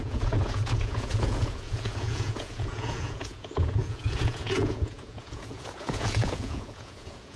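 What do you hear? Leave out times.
Wind buffeting a camera microphone while cycling: a deep, uneven rumble that rises and falls in gusts.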